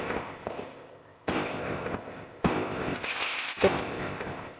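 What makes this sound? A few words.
firework cake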